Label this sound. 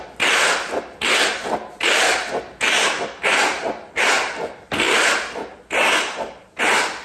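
stress ball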